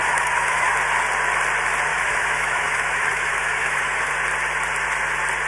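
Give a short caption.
Large audience applauding steadily, the dense clatter of many hands.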